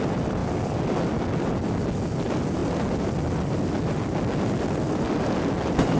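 Wind buffeting the camera microphone on a motorcycle moving at road speed, with the engine's drone underneath. A single short knock about five and a half seconds in.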